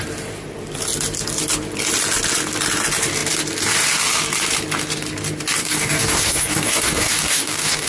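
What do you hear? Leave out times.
Clear plastic film over diamond painting canvases crinkling in irregular bursts as hands handle and smooth the sheets.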